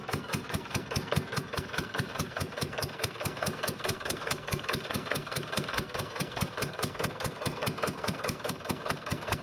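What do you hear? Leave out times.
1931 Conord F2 petrol stationary engine running steadily with an even, rapid firing beat while belt-driving a DC generator under electrical load.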